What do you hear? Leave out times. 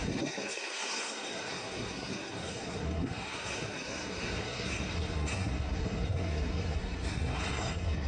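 Freight train of autorack cars rolling steadily past, a continuous rumble of wheels on rail with thin high-pitched wheel squeal running through it.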